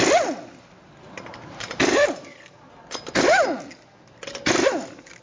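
A pneumatic impact wrench zips the lug nuts off a car wheel in four short bursts, each rising and then falling in pitch.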